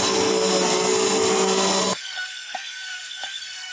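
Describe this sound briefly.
Bissell PowerForce Helix upright vacuum cleaner running over carpet, a loud steady motor noise with a high whine.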